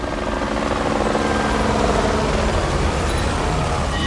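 Cinematic underscore: a deep, steady rumbling drone with several sustained held tones above it, swelling slightly in loudness.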